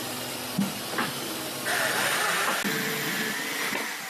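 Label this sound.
chainsaw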